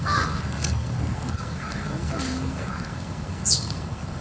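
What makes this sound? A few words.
crow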